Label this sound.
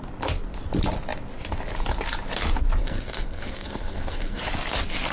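shrink wrap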